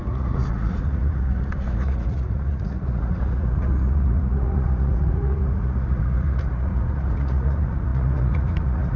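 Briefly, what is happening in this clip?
Inside a 2002 Blue Bird CS transit bus under way: its Cummins ISC diesel engine runs with a steady low rumble, along with light rattles and clicks from the bus body.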